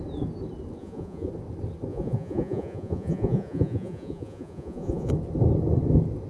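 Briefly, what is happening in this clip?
Thunder rumbling and rolling.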